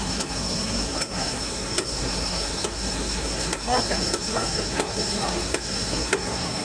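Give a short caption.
Norfolk & Western 611, a J Class 4-8-4 steam locomotive, standing in steam: a steady high whine over a low hum.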